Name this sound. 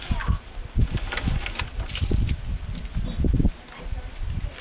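plastic barrel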